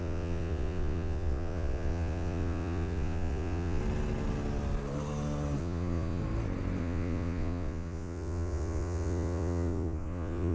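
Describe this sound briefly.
KTM 500 EXC supermoto's single-cylinder four-stroke engine under way.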